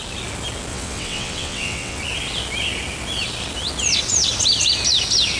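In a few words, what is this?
birds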